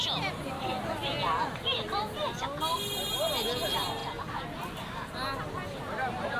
Nan'an, Chongqing, Chiny - Soundwalk on market street
Soundwalk on market street
Binaural Olympus LS-100
19 October, 14:33